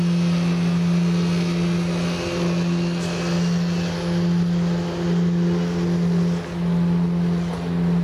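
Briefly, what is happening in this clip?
A construction-site engine running steadily with a constant, pitched drone, over street and work-site noise.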